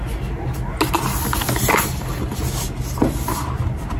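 A cardboard gift box being handled and opened by hand: scattered rubs, slides and light taps of the card, with a sharper knock about three seconds in, over a steady low hum.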